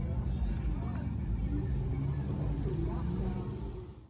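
A car engine running with a steady low rumble, with faint crowd voices over it.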